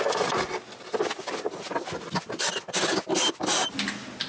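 Irregular clicks, taps and scrapes of a plywood cover panel being handled and fitted onto a wooden blower housing on a workbench.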